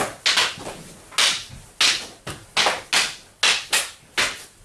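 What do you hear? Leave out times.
Double-stick eskrima sparring: sticks clacking sharply against each other in quick flurries of two or three strikes, over a dozen in all.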